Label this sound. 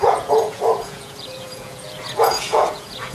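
dog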